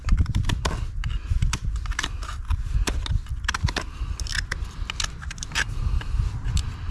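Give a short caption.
Hoof knife paring the sole and frog of a horse's hoof: irregular sharp scrapes and clicks as the blade cuts, over a low rumble.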